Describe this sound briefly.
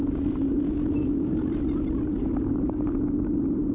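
Loud, steady rumble with a constant hum: riding noise from a moving bicycle, tyre and wind noise picked up by the bike-mounted camera.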